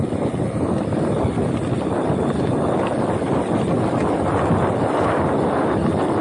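Wind buffeting the microphone of a chest-mounted action camera while riding a Sunpeed Spark mountain bike fast down a dirt track, with the tyres rumbling over the ground underneath.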